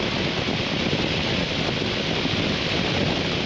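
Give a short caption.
Steady wind rush buffeting the microphone of a 2003 Harley-Davidson V-Rod motorcycle under way, with engine and road noise underneath. It holds at an even level throughout, with no rise or fall in speed.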